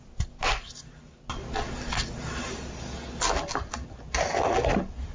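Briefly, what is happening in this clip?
A crinkly plastic strawberry clamshell being handled, in a string of separate crackling rustles.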